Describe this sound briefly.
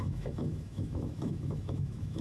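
Phillips screwdriver backing the centre screw out of a clear acrylic tub faucet knob: faint, irregular small clicks and scrapes of the bit working in the screw head.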